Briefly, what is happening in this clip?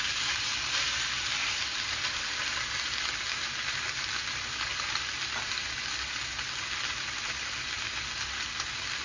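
Chicken pieces sizzling and being stirred in a frying pan.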